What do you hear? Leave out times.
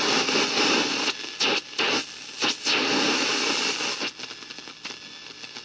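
Sanyo Campanetta 7-band radio hissing and crackling with static as its dial is tuned across the shortwave band, finding little but noise.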